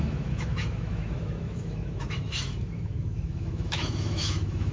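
Scissors snipping snails over a plastic basin: several sharp clicks, mostly in pairs, over a steady low rumble.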